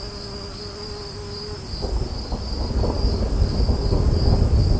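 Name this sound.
thunderstorm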